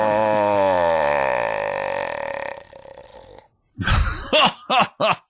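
One long, drawn-out comic vocal groan lasting about three seconds, sliding slowly down in pitch. After a second of quiet, a man's voice breaks in with short bursts of laughter and speech.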